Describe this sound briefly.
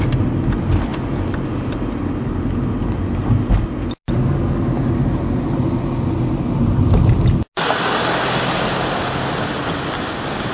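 Steady, loud jet-engine cabin noise of an Airbus A319 in flight, heard from a window seat by the wing.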